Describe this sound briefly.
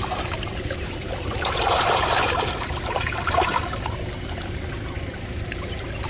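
Koi splashing and slurping at the water's surface as a crowd of them jostles against the bank.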